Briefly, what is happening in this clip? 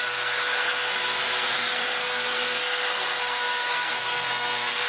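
Home-built CNC router running a cut: the spindle and bit make a steady high whine and hiss as they rout along the part outlines in the sheet.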